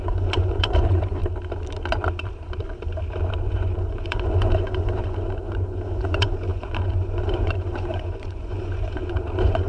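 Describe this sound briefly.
Tiwal 3 inflatable sailing dinghy under way in gusty wind.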